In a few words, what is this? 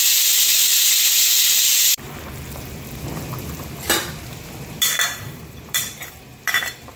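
pressure cooker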